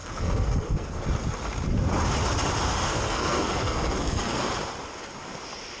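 Wind buffeting and rushing over a body-worn action camera's microphone, with the hiss of skis running on groomed snow. Low gusty thumps come in the first two seconds, the rush is loudest through the middle, and it eases to a quieter hiss about five seconds in.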